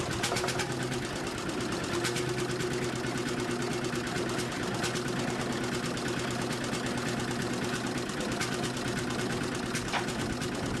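Engine idling steadily, with many sharp clicks and knocks over it.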